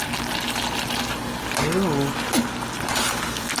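A spoon stirring macaroni and cheese in a stainless steel pot: soft wet stirring with small taps and scrapes of the utensil against the pot, a sharper click about two seconds in, then a brief vocal sound.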